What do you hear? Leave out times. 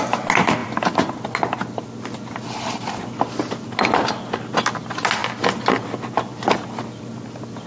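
Irregular clicks, taps and knocks of hard plastic as a Stihl FS 56 RC trimmer's starter and engine housing is handled and fitted together by hand.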